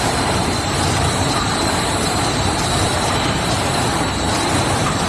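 Paper straw making machine running steadily: a dense, even mechanical noise with a thin, steady high whine over it.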